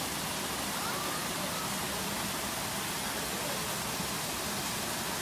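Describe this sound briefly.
Steady rush of falling water from a waterfall.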